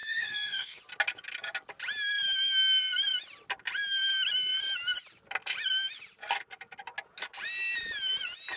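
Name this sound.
reciprocating saw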